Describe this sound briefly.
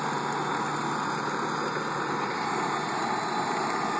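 Tractor-driven Lewis chain trencher at work: the tractor's engine runs steadily under load while the digging chain and side conveyor lift soil out of a drain trench into a dump bed. It is one even mechanical din with no breaks.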